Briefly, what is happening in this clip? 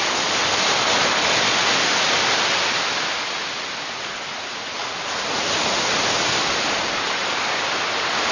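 Sea surf on a shingle beach.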